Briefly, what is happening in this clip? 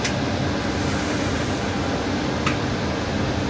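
Steady hum of a train's driver's cab, its ventilation and on-board equipment running while the train stands at a station.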